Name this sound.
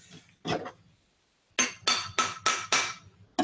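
metal clinks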